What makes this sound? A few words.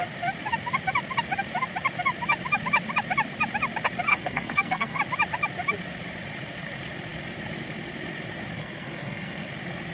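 animal calls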